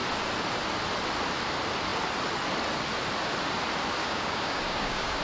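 Steady rushing of a fast, snowmelt-swollen creek flowing over a riffle. A low, uneven rumble creeps in near the end.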